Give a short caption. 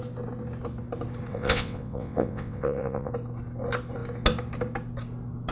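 Light clicks and scrapes of a bent-wire hook and fuel line against the plastic fuel tank of a string trimmer as the in-tank fuel filter is fished out through the filler neck, with a few sharper clicks.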